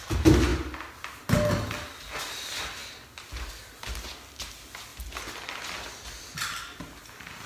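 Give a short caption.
Scattered soft thuds and shuffles from a person and a large dog moving on foam floor mats, with a few short, sharper knocks and scrapes.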